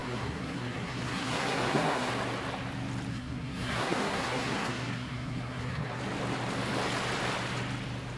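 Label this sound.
waves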